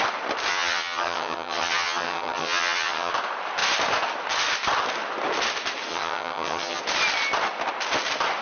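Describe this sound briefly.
Fireworks going off in rapid succession.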